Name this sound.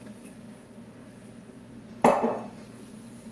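glass bottle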